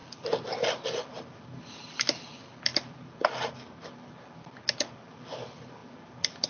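Light clicks and taps at irregular intervals, about a dozen in all, with faint handling sounds between.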